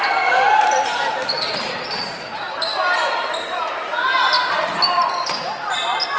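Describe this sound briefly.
Basketball game in a gymnasium: a ball being dribbled on a hardwood court, with short sharp bounces, over a constant mix of spectators' and players' voices echoing in the large hall.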